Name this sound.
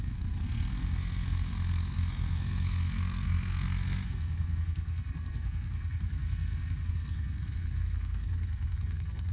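ATV engine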